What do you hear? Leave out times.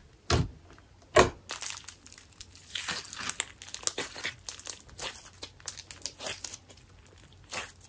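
Hot pink Elmer's Gue slime mixed with foam beads being squeezed and kneaded by hand: quiet sticky crackling and little pops.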